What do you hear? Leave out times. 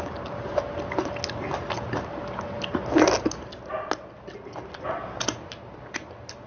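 Close-miked eating by hand: chewing with repeated mouth smacks and wet clicks, and fingers squishing rice and curry on a plate. A faint steady hum runs underneath.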